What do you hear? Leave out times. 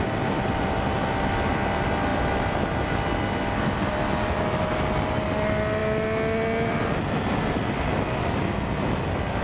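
Motorcycle riding at highway speed, heavy wind rush on the rider-mounted microphone over the engine.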